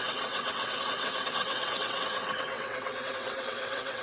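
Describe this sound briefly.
Countertop blender motor running steadily, pureeing a thick mix of boiled potato and carrot with oil and milk into a smooth sauce, with a steady whine under the whirr.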